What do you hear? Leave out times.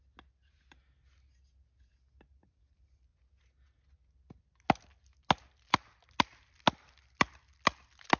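Splitting a small log by batoning: a wooden stick striking the back of a knife blade set on the log's end.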